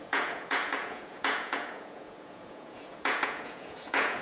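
Chalk strokes on a blackboard while writing: short, sharp taps and scratches in a quick group of about five, a pause of over a second, then three more.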